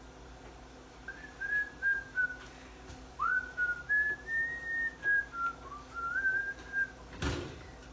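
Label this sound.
whistling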